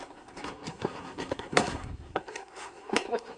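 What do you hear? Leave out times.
Scissors clicking and scraping against a stapled cardboard box, with the cardboard rustling and knocking as it is handled; irregular clicks and short scrapes, the scissors not managing to cut through.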